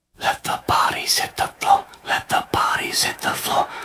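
A person's voice close to the microphone, breathy and whispered, in short bursts.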